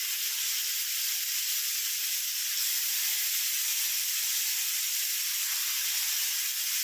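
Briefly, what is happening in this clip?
Masala-coated pomfret pieces sizzling in hot oil in a nonstick frying pan.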